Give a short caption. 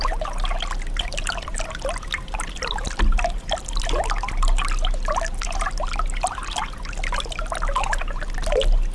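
Running water trickling and bubbling steadily, full of small bubbling blips, over a constant low rumble.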